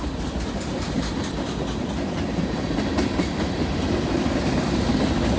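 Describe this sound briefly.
Norfolk Southern mixed freight train's cars rolling past close by: a steady rumble of steel wheels on rail with continuous clickety-clack.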